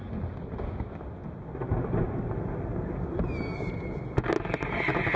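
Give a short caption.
Aerial fireworks display: shells bursting in a long run of booms and bangs.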